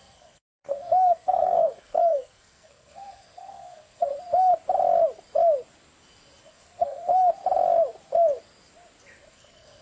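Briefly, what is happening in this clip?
Spotted dove cooing.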